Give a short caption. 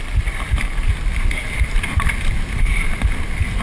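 Wind rumbling on a GoPro's microphone as a mountain bike rides fast over a dirt single-track trail, with many small rattles and knocks from the bike going over bumps.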